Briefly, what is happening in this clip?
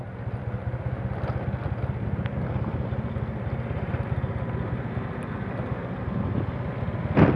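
Motorcycle engine running steadily at low speed with wind on the microphone. Several sharp knocks come through as the bike jolts over a rough, potholed gravel road.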